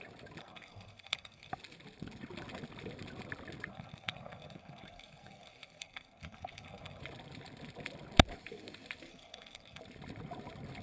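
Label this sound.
underwater water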